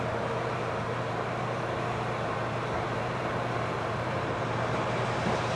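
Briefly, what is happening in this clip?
Ceiling exhaust fan running: a steady airy rush of moving air over a constant low motor hum.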